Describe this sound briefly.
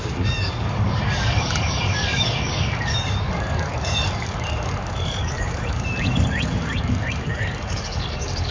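Birds chirping and calling faintly, with two rapid trills, over a low steady rumble.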